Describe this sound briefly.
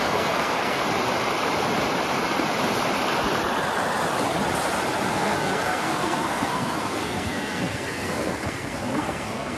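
Shallow mountain creek rushing over rocks, a steady rush of flowing water.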